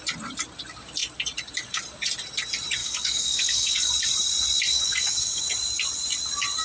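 Piglets eating dry feed off a concrete floor: many short, sharp crunches and clicks as they chew and nose the grain. From about two and a half seconds in, an insect's steady high buzz joins.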